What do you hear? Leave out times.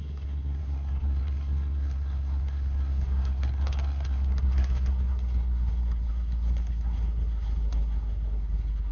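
Range Rover Classic driving over a rough dirt track, heard from inside the cabin: a steady low rumble of engine and tyres that rises and falls with the ground, with occasional knocks and rattles.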